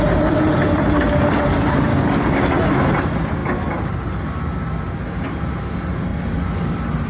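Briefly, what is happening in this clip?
Cat 312E hydraulic excavator running on its diesel engine as the boom and arm work and the machine moves on its tracks.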